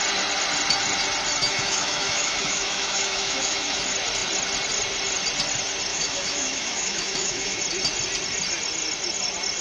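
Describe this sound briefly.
Vande Bharat electric multiple-unit train moving past, a steady, even rolling noise with a hiss from its coaches.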